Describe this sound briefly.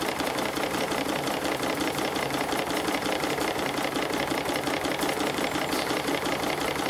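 Stuart triple-expansion three-cylinder model steam engine running on steam with a fast, even mechanical clatter.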